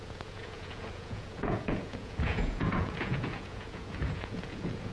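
Knocks and scraping bumps of a wooden chair as a man drops into it and shifts it, in two clusters about one and a half and two and a half seconds in, with a few lighter bumps later. A steady hum and hiss of an old film soundtrack runs underneath.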